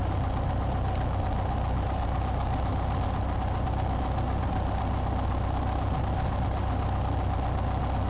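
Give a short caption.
Piper PA-28-161 Warrior's four-cylinder Lycoming engine and propeller running steadily at low power, heard loud from inside the cockpit, as during the landing rollout.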